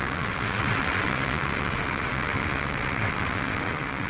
Bihu Park, Taipei City - The sound of firecrackers
Distance came The sound of firecrackers
Please turn up the volume a little. Binaural recordings, Sony PCM D100+ Soundman OKM II
Taipei City, Taiwan